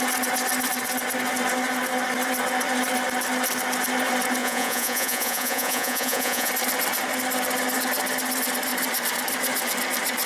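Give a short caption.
Centre lathe running steadily, its spindle drive giving a constant hum with a fine rapid rattle, while a knurling tool is pressed against the turning workpiece.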